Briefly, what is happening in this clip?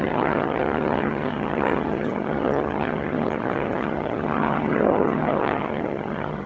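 CT-114 Tutor jet's single turbojet engine passing overhead in a steep climb.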